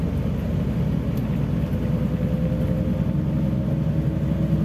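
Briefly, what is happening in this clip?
LiAZ-5293 low-floor city bus running under way, its engine and drivetrain heard from inside the passenger cabin as a steady drone.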